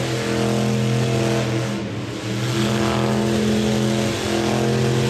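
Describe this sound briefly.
Car engine revved high and held during a tyre-smoking burnout.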